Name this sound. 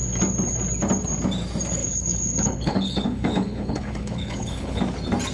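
truck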